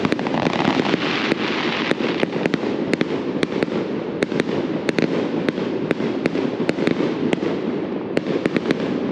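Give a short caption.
Aerial fireworks bursting in a dense, continuous run of sharp pops and crackles over steady background noise.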